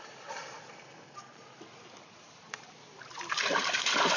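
Water sloshing and lapping as a macaque swims with her baby on her back, then a louder burst of splashing about three seconds in.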